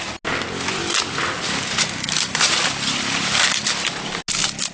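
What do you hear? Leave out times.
Rustling and crackling of a bunch of fresh leafy branches being handled and stripped of their leaves.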